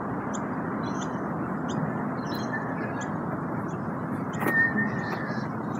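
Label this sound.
bird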